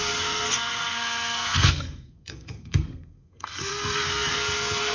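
Craftsman 4V cordless screwdrivers driving terminal-block screws tight, a steady electric motor whir. It stops about two seconds in, a few clicks and a knock follow, and the whir starts again near four seconds with a brief rise in pitch as the motor spins up.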